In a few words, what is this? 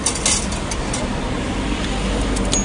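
ice cream scoop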